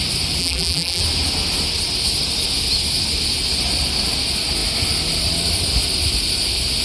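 Insects droning steadily, a high, even hum with a low rumble underneath.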